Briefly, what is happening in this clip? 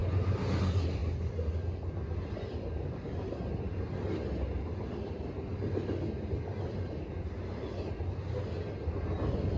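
Covered hopper cars of a long freight grain train rolling past at speed. A steady rumble of steel wheels on rail, with clickety-clack over the rail joints and sharper knocks now and then.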